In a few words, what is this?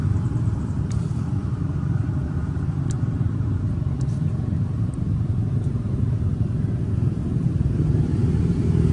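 vehicle engine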